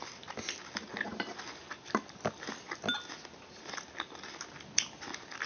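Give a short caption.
Close-up biting and chewing of grilled wild onion leeks: soft crunches and scattered small crackling clicks.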